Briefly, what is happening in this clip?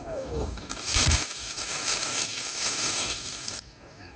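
A kitten's loud, drawn-out meow that falls in pitch.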